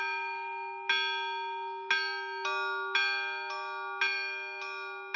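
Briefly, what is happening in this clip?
Orthodox church bell ringing (zvon) on a small frame belfry of seven hanging bells, struck by rope-pulled clappers.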